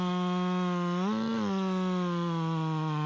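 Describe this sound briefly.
Modified two-stroke chainsaw held at full throttle through a series of cuts. Its pitch sags each time the chain loads into the wood and recovers between cuts.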